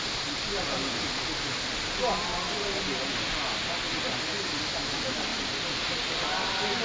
五峰旗瀑布, Jiaoxi Township, Yilan County - waterfall
waterfall, Tourists
Binaural recordings
Sony PCM D100+ Soundman OKM II